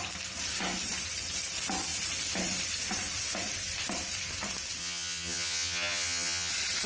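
Sliced onions sizzling in hot ghee in a pan: a dense, steady hiss. Light taps about twice a second come from a wooden spatula pushing the onions off a plate into the pan.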